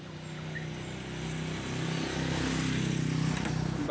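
A motor vehicle engine going past, its hum growing louder for about three seconds and then easing slightly.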